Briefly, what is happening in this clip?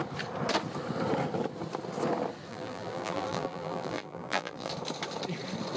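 Skateboard wheels rolling on concrete, a continuous rough rumble, broken by repeated sharp clacks of the board striking the ground.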